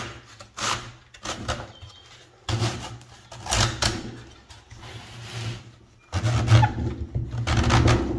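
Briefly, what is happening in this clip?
Irregular knocks, thuds and scraping as flat panels are slid and pressed into a wooden frame fitted with zinc channels.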